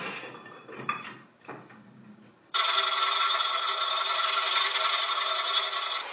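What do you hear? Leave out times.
A few sharp knocks.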